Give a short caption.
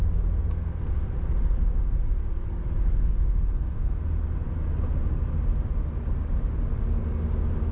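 Car on the move: a steady, low road-and-engine rumble.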